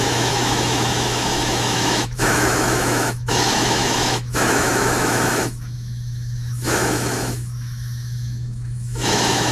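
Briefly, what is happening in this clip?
Compressed air hissing through a Stuart beam engine model's cylinder and valve as its flywheel is turned by hand.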